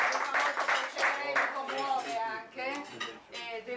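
A roomful of dinner guests applauding, the clapping thinning out about halfway through as a woman's voice starts speaking over it.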